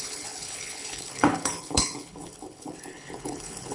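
Beaten egg sizzling in hot oil in a small non-stick frying pan, with a spoon knocking sharply against the pan twice about one and a half seconds in, then scraping and stirring through the frying omelette.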